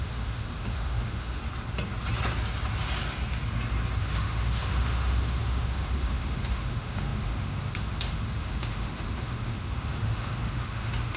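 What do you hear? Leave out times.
Chicken, potatoes and onions sizzling in a dry stainless-steel pot, cooked without oil, as a wooden spoon stirs them. A steady low hum runs underneath.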